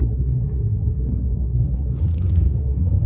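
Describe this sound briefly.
Car running along a road, heard from inside the cabin: a steady low engine and road drone with a few light clicks.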